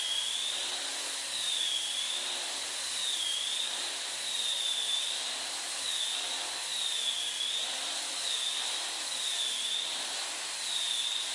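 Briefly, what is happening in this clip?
Angle grinder with a sanding disc running at a high whine while sanding old wooden parquet flooring.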